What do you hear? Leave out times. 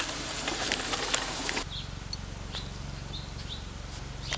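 Wire pet cage on a toy wagon rattling and clicking irregularly as the wagon rolls over pavement.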